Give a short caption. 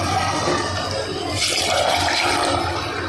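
Water being poured into a clay pot of fried biryani masala.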